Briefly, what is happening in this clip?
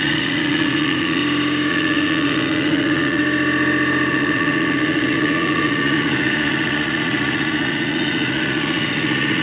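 Engine-driven portable hydraulic tubewell drilling machine running steadily: a constant hum with a higher steady tone on top.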